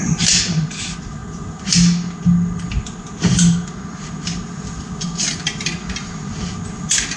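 Metal clicks and clinks of a clamp tool and engine parts as a cylinder barrel is worked down over the pistons of a Hall Scott aero engine, with four sharper knocks spread through it.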